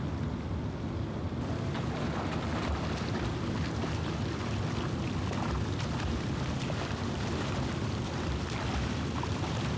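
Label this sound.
pool water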